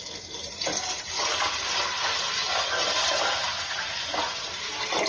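Water pouring steadily into a pressure cooker holding washed rajma and urad dal, tapering off and stopping near the end.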